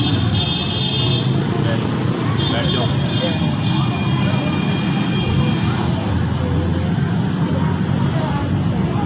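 Steady low background rumble of an open-air space, with indistinct voices.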